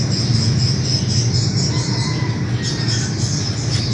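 Steady high-pitched chirring of insects, cricket-like, with a faint thin whistle in the middle.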